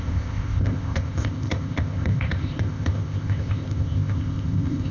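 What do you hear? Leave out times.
Steady low rumble of outdoor traffic.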